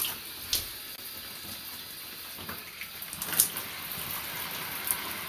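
Shower running: a steady spray of water, with a few short clicks over it.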